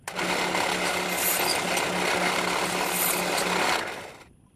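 A handheld power tool runs for about four seconds with a steady motor hum under a dense grinding noise, starting abruptly and dying away.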